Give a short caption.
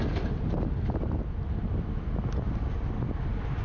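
Wind buffeting the bike-mounted camera's microphone as a steady low rumble, with cars passing on the road alongside: tyre noise swells and fades several times.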